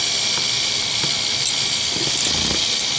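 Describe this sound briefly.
K'nex roller coaster's motor and gearbox driving the lift, running with a steady high whir and scattered sharp clicks.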